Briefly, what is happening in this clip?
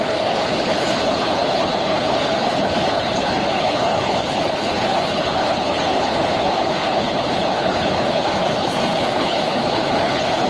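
A long freight train of coal hopper wagons behind a diesel locomotive rolling past, a steady loud rumble with wheels clattering over the rails.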